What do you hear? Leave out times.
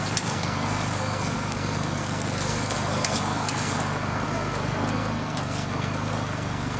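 A steady mechanical hum runs under a metal spatula scraping and tapping on a steel flat-top griddle.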